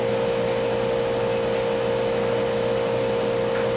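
A steady hum: one clear mid-pitched tone with fainter tones above and below it, unchanging throughout.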